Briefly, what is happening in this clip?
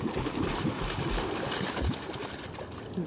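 A husky-type dog swimming hard in a river, its paws splashing and churning the water in quick, irregular strokes.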